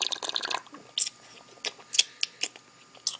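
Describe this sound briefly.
A boy slurping liquid from a bowl with his lips at the surface.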